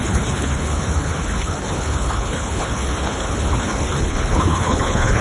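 Steady rain with the low rumble of a car driving along a flooded street.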